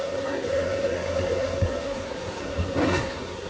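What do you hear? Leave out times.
Stahlwerk MIG MAG 200 Puls Pro welder's wire feed motor running with a steady hum as the welding wire is fed through.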